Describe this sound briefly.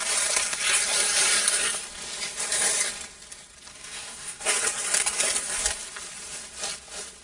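Rustling and brushing of leaves and undergrowth in uneven surges, over a faint steady buzz.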